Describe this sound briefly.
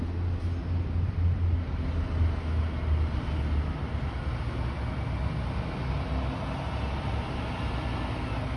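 Diesel engine of a tractor-drawn aerial ladder fire truck running loud and deep as the truck pulls out and drives off.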